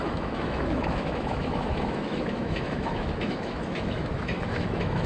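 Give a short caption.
Riding noise from a moving e-bike: a steady rumble of wind and road on the microphone, with scattered knocks and rattles.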